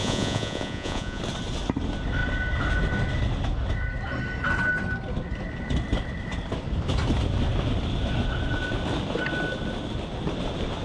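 Taipei Metro train running through the station: a steady rumble with high thin whining tones that come and go.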